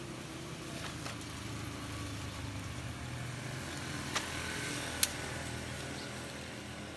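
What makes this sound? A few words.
wood splitting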